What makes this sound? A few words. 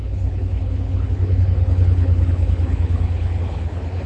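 train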